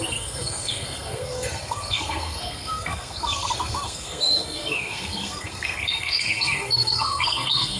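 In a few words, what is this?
bird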